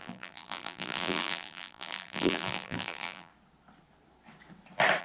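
Plastic and paper packaging rustling and crinkling in irregular bursts as hands handle a laptop's charger and accessories, stopping after about three seconds, with one short sharp rustle near the end.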